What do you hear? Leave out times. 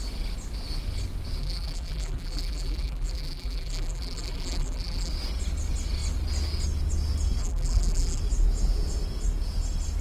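Insects stridulating in a steady chorus of rapid, evenly repeated high chirps, over a low rumble.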